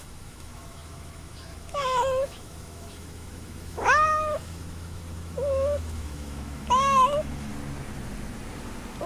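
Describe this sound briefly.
Tabby-and-white domestic cat meowing repeatedly.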